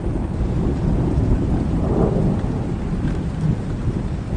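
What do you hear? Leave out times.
A thunderstorm.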